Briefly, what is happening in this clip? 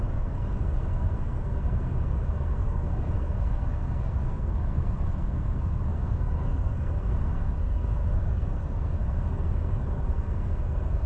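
Steady engine drone and road noise inside a semi-truck's cab while cruising on the highway.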